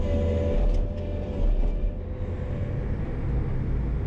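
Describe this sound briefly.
Tractor engine and drivetrain running under way, heard from inside the cab.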